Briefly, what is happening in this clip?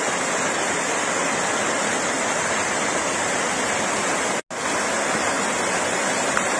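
Flowing water rushing steadily, with an even, unbroken sound.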